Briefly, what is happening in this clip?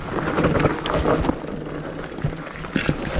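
Rigid fat bike rolling downhill over a rough dirt-and-rock trail: fat tyres crunching over the ground while the unsuspended frame and parts rattle and knock at every bump.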